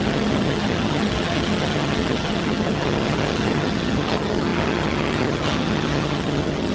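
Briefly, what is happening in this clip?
Suzuki Hayabusa's inline-four engine running at highway speed under a steady rush of wind and road noise.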